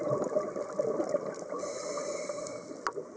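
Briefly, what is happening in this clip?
Scuba diver breathing through a regulator, heard muffled through an underwater camera housing.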